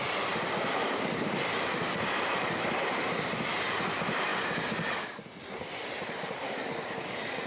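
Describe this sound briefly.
Taiwan Railway TEMU2000 Puyuma tilting electric multiple unit passing at speed.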